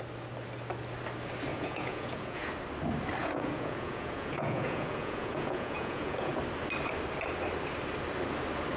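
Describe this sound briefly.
Metal conduit fittings being handled and fitted together: an offset LB conduit body and a length of 3/4-inch conduit clinking and knocking in scattered, irregular clicks.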